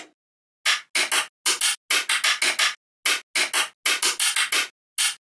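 Small magnetic balls clicking together as they are snapped into place, in quick runs of several clicks with short silent pauses between.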